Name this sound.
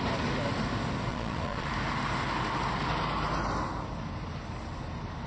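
passing vehicle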